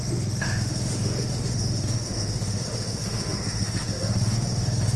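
Steady chorus of insects, a high fast-pulsing drone, over a low steady hum.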